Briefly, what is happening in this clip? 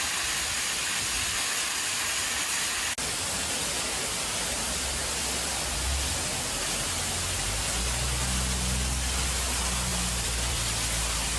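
Artificial waterfall pouring into a hot spring pool: a steady rush of falling water.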